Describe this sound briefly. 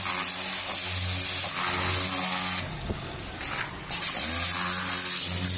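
Pressure washer running: a steady motor-and-pump hum under the hiss of the water jet hitting the car's side.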